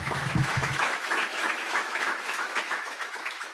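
Audience applauding, many hands clapping together, dying away near the end.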